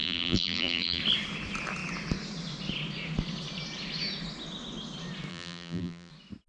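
Small birds chirping and singing in woodland, busiest at first and thinning out, with a few faint clicks; the sound dies away to near silence shortly before the end.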